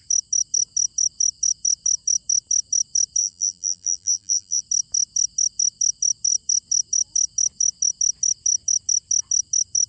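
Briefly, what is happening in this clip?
Cricket chirping loud and close.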